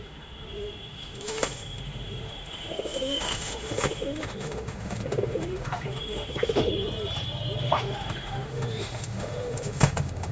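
Domestic pigeons cooing: a steady series of low, rolling coos, about one a second. A few sharp clicks come in among them, the loudest about nine and a half seconds in.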